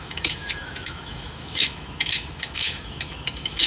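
Utility knife blade shaving the wooden axe handle where it stands proud of the axe eye, trimming off the curl of wood raised as the head was forced on: a string of short, sharp, irregular snicks, louder and closer together in the second half.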